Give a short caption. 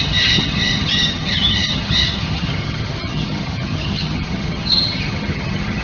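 Wild birds chirping in bursts of rapid high notes, with a few short rising-and-falling calls.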